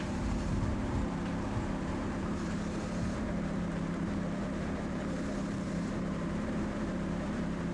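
Car engine running at a steady speed on a chassis dyno, a loud constant drone that neither rises nor falls in pitch, as a live fuel map is tuned.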